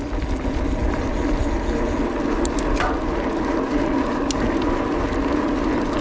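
Mountain bike's knobbly tyres rolling fast on a gravel fire road with a steady hum, over the low rumble of wind on the microphone. A few light ticks come about two and a half seconds in.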